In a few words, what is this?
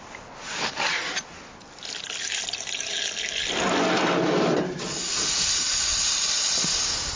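grill plate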